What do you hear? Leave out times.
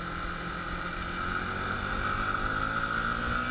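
Sport quad's single-cylinder four-stroke engine pulling hard under way, revving up through the gears, its pitch climbing and dropping back at each shift.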